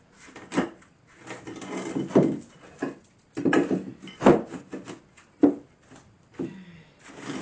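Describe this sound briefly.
Old French cement tiles being handled from a stack and set down on the floor: irregular clacks of tile against tile and scraping of tile across the subfloor.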